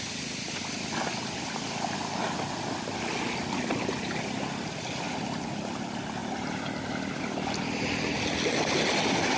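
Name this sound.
ocean waves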